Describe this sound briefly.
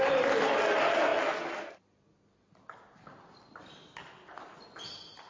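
Celluloid-type table tennis ball being hit by rackets and bouncing on the table during rallies, a string of sharp clicks.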